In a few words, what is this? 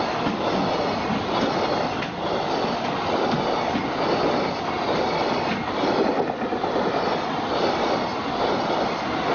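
freight train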